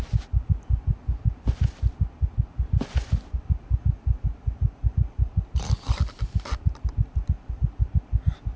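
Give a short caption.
A film soundtrack's low heartbeat-like pulse.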